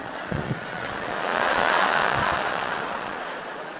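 A large arena audience laughing. The laughter swells to a peak about halfway through and then dies away.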